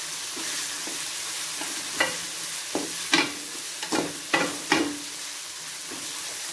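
Chopped onions, curry leaves and green chillies sizzling in hot oil in an aluminium kadai, stirred with a perforated steel ladle. The ladle knocks and scrapes against the pan about six times between two and five seconds in, each strike leaving a short metallic ring over the steady sizzle.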